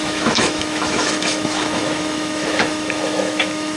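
Light metallic clicks and taps as a long cranked socket bar is turned by hand to tighten a motorcycle engine mounting bolt, the sharpest tap about half a second in, over a steady hum.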